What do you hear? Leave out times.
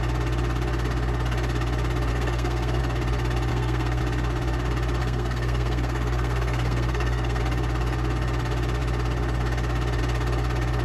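Home-movie film projector running steadily, with a constant low hum and an even mechanical noise.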